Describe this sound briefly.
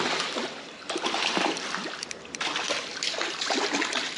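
A hooked rainbow trout thrashing and splashing at the surface of a shallow creek as it is played on a light line, in irregular bursts.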